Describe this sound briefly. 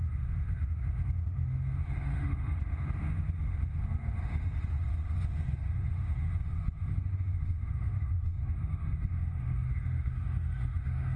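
2005 Porsche 997 Carrera 2's 3.6-litre flat-six engine under hard driving, heard from inside the cabin. Its pitch climbs through each gear and drops at each shift, over a steady loud rumble.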